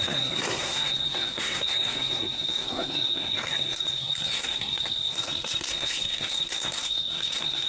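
Hands handling a padded black fabric rifle backpack and its plastic packaging: rustling, crinkling and scattered light clicks. A thin steady high-pitched tone runs underneath.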